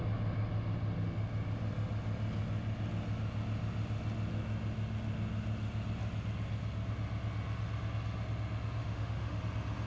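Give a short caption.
Farm tractor's diesel engine running at a steady speed, a loud, even drone with no change in pitch.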